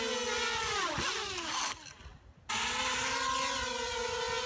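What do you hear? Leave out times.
Quadcopter's electric motors and propellers buzzing steadily.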